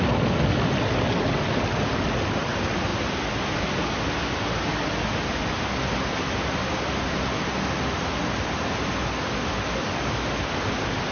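Underground stream running and cascading over rock, a steady, even rush of water.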